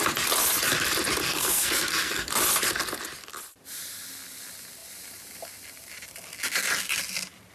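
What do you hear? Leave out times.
Hands working slime in a plastic tub. First scattered crackles and pops as foam-bead slime (floam) is pressed.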